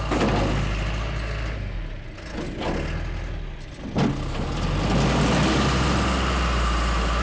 On a barnyard. The sound of a tractor with a trailer transporting wood panels upwards a muddy path.
Enscherange, Traktor
Auf einem Bauernhof. Das Geräusch von einem Traktor mit einem Anhänger, der Holzplatten einen matschigen Weg nach oben transportiert.
Enscherange, tracteur en action
Dans une basse-cour. Le bruit d’un tracteur avec une remorque qui transporte des morceaux de bois sur un chemin boueux.
Enscherange, Luxembourg, 13 September